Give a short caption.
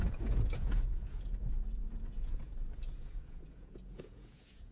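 Off-road SUV engine revving hard under full throttle as it charges up a soft sand slope, with sand spraying from the spinning tyres.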